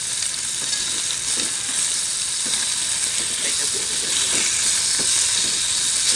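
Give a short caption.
Pieces of catla fish frying in hot oil in a wok, a steady sizzle, with light taps and scrapes of a spatula as they are turned.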